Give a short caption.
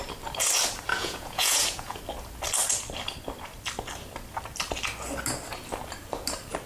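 Close-up eating sounds: a metal fork and spoon clinking and scraping against a ceramic noodle bowl and a stone mortar plate, with irregular sharp clicks, a few louder, between bouts of chewing.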